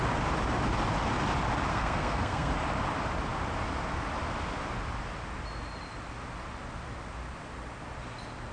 berlin wall of sound-former deathstrip, harzerstr. j.dickens 020909
Berlin, Germany